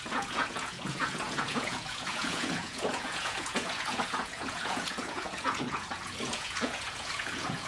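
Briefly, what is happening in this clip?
Young Khaki Campbell ducks splashing in a shallow plastic kiddie pool, the water sloshing steadily with frequent quick splashes as they dip their heads and flap.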